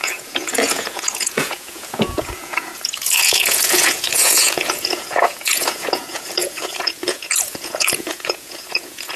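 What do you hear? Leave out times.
Close-miked biting and chewing of sauced chicken wings, with meat pulled off the bone by hand. Many sharp clicks run throughout.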